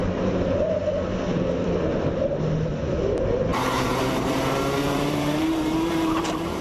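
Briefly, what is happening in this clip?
Go-kart engines at racing speed, heard onboard with wind on the microphone.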